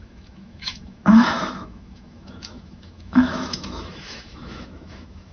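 Two short breathy sounds from a person, like quick exhales or stifled laughs, one about a second in and a weaker one about three seconds in, each fading within half a second.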